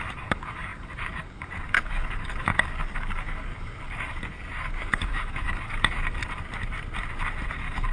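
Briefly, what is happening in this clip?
Mountain bike ridden over a dirt singletrack trail, heard onboard: a steady rush of tyre and trail noise with frequent sharp clicks and rattles as the bike hits bumps.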